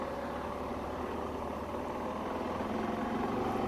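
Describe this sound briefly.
Motorcycle engine running under way.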